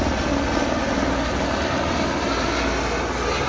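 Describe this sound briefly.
Helicopter engine and rotor running, a steady mechanical noise with a low hum underneath.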